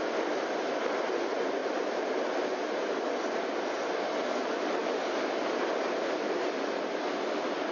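81-717.5M metro train heard from inside the car as it runs through a tunnel: a steady, loud rumble of wheels on rails and running gear that does not change.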